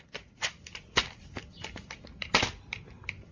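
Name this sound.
impact wrench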